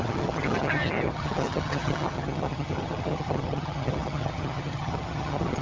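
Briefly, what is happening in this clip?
Tuk-tuk engine running and road noise while riding in the open passenger seat, with wind buffeting the microphone.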